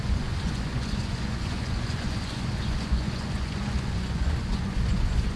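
A cat chewing raw fish: soft wet crackling and faint clicks over a steady hiss and low rumble.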